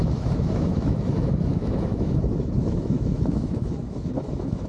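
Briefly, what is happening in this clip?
Wind buffeting a moving camera's microphone on a snowboard run.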